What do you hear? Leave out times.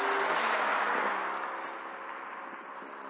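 Straight-piped Honda Civic, resonator and muffler deleted, driving past under acceleration.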